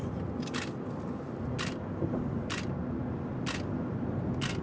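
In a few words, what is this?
camera shutter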